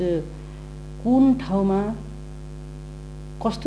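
Steady low electrical mains hum in the recording, under a man talking in short phrases with pauses between them.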